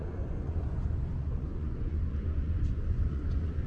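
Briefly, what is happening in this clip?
Street ambience dominated by a steady low rumble of road traffic.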